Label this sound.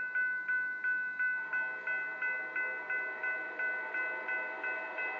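crossing bell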